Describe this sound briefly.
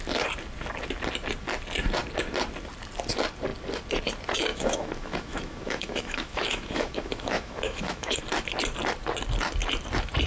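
Close-miked chewing of a Vietnamese rice-paper spring roll (월남쌈), a steady run of short crisp crunches from the fresh lettuce and vegetables inside.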